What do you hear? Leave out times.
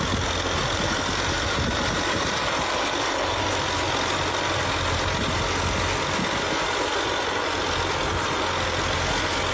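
Kubota M6040 tractor's four-cylinder diesel engine running steadily under load while pulling a tillage implement through dry soil.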